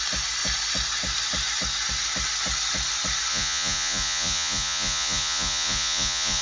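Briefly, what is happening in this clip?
Philips 4300 LatteGo espresso machine frothing milk.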